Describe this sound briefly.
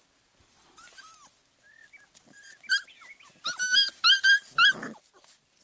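Labrador retriever puppies yapping at each other while play-fighting.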